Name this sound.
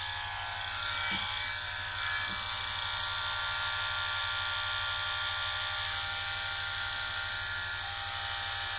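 electric trimmer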